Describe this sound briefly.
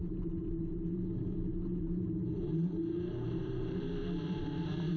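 Engine of a front-wheel-drive hornet-class dirt track car heard from inside the cockpit, running steadily.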